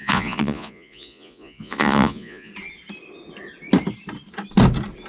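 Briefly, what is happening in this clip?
Plastic clicks, rattles and knocks from hands unplugging wiring connectors and handling air intake parts in a car engine bay.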